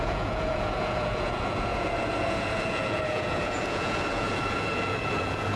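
Hyundai Rotem HRCS2 electric train rolling past close by, a steady rush of running gear on the rails. Over it sits a whine that slowly drops in pitch.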